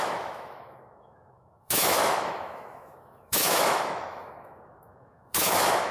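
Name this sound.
pistol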